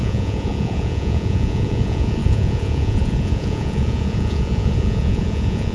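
Steady low rumble inside a Ford F-150 pickup's cab as it drives slowly over a sand track: engine and tyre noise, with the air-conditioning fan running.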